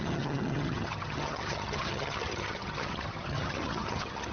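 Shallow river water running over rocks, with a low rumble of wind on the microphone for about the first second and a few light splashes and knocks.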